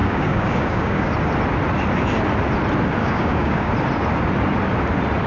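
Steady outdoor waterside ambience: an even wash of wind and water noise with faint short high chirps scattered through it.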